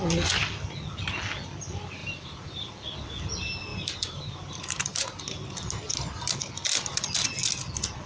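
Electrical tape being picked at and peeled off its roll: a run of sharp crackling clicks in the second half. Faint bird chirps sound in the background.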